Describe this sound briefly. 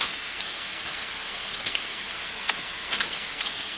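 Steel roller chain rattling and clinking as it is fed link by link over the sprockets and along the track of a Z-type bucket elevator, with scattered metallic knocks.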